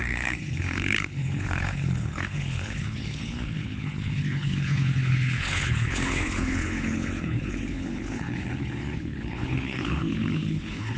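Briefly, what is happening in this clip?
Motocross dirt bike engines revving hard and backing off as riders work round a dirt track. The pitch climbs and drops again and again, and swells louder as a bike comes close.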